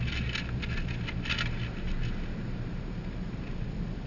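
Car driving slowly, heard from inside the cabin: a steady low engine and road rumble, with a few brief rattles in the first half.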